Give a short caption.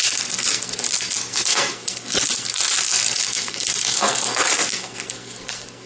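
Crinkling plastic packaging as a crankbait lure is handled and unwrapped.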